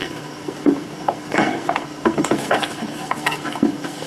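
Glass pane and plastic door frame of a Power XL Vortex air fryer oven clicking and tapping irregularly as the pane is pressed and worked into the frame to snap it in place.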